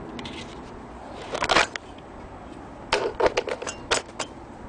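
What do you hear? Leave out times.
Electrical cord and plug being handled against a sewing-machine cabinet.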